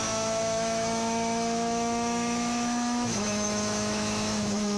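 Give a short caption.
Renault Clio Cup race car's engine heard from inside the cockpit, driven hard.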